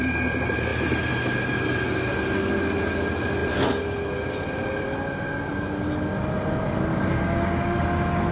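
Slow-moving tow train: locomotives hauling two Lint diesel railcars, with wheels squealing steadily in a high pitch over a low engine drone. A single knock comes about three and a half seconds in, and a whine slowly rises in pitch after it.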